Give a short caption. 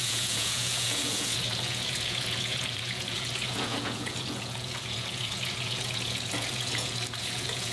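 Beef intestines (gopchang) sizzling loudly on a hot pan, with a steady low hum underneath.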